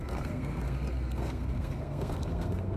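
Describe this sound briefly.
A bicycle rolling along a concrete sidewalk, with many short rattles and knocks as it rides over the slab joints, under a steady low rumble of wind on the phone's microphone.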